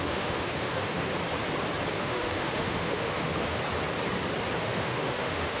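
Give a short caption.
Mountain stream water rushing over rocks in small cascades: a steady, unbroken rush of water.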